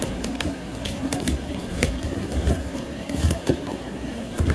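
Kitchen knife cutting broccoli florets away from the stalk on a small cutting board: irregular crisp clicks and knocks of the blade through the stems and onto the board, with a few duller thumps.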